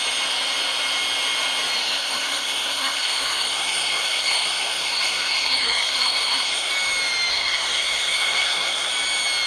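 Half-inch drill with a paddle mixer running steadily, churning thick drywall joint compound that is being thinned with water in a five-gallon pail. Its high whine dips briefly in pitch twice, a little past six and a half seconds in and again near the end.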